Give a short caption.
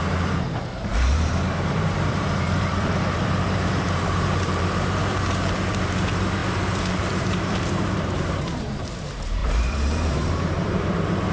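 Case crawler bulldozer's diesel engine running under load as the dozer pushes through brush and small trees. The engine note drops and picks back up several times.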